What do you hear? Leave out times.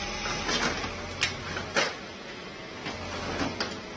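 Caterpillar backhoe loader's engine running steadily while its bucket pushes down on corrugated roof sheets, with a string of sharp cracks, scrapes and knocks as the sheets break.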